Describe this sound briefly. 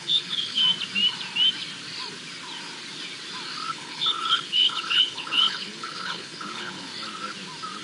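Wild birds singing outdoors.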